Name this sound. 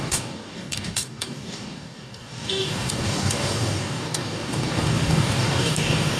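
circlip pliers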